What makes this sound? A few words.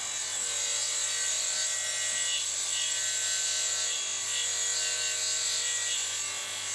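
radial arm saw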